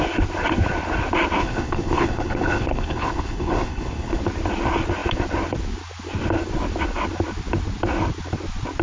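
Wind rumbling on the microphone, with rustling and many scattered sharp clicks from handling of the paraglider harness and camera mount.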